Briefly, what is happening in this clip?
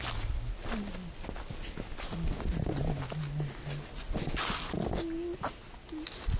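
Footsteps crackling over leaf litter and twigs on a forest path.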